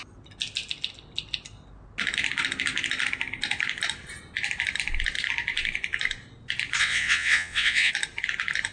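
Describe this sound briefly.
Typing on a Gamakay K87 acrylic mechanical keyboard fitted with KTT Kang White linear switches and XDA-profile keycaps, built to be loud.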